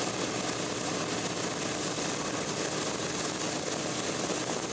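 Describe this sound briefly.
Radial piston engines of a World War II bomber running steadily.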